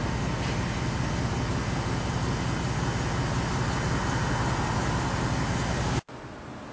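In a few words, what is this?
vehicle, eagle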